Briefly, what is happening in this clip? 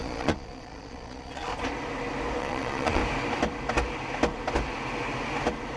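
Mini truck's cabin heater blower fan running with a steady whir and hum while mouse-nest debris is cleared from it, with light clicks and knocks of hands on the dash.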